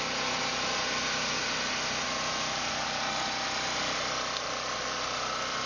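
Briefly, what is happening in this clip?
Champion 4000-watt portable generator's single-cylinder gasoline engine running steadily, echoing in a warehouse, while powering a 1000-watt electric heater.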